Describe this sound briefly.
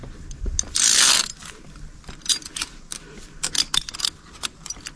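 Via ferrata lanyard carabiners (Edelrid Cable Kit Lite) clinking and scraping on the steel safety cable.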